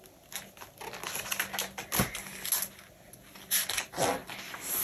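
Pages of a paperback picture book being turned and handled: soft paper rustles and light taps, with a couple of sharper clicks a little after two seconds in.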